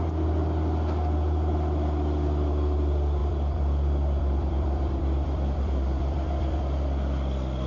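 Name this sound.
truck engine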